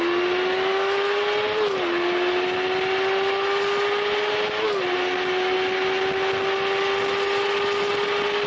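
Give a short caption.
1989 Honda CB1's 399 cc inline-four on its stock exhaust, accelerating hard from a standstill and revving high.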